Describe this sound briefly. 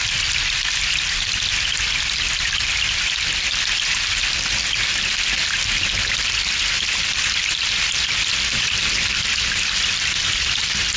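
Steady gentle rain falling on a lake, a constant hiss with many individual drops ticking sharply on top, and a low rumble of distant thunder underneath.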